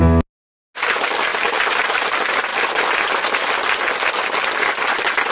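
Crowd applause: many hands clapping steadily, starting about half a second in. Just before, a piano tune cuts off abruptly and leaves a moment of silence.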